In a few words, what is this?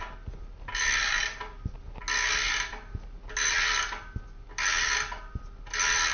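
ratchet wrench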